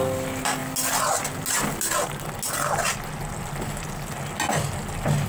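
Spatula stirring and scraping thick straw mushroom curry in a kadai, a string of clinks and scrapes against the pan, with the curry sizzling underneath.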